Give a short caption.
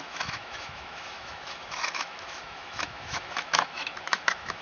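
Scissors cutting through a Funko Pop cardboard box, irregular snips and crackles as the cardboard is cut and handled.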